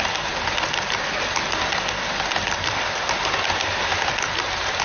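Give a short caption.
HO scale model train running on Kato Unitrack, its wheels rolling with a steady rush and rapid clicking over the rail joints.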